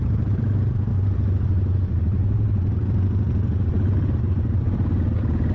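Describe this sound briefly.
Yamaha Grizzly 700 ATV's single-cylinder four-stroke engine running steadily at low speed, heard close from the rider's seat.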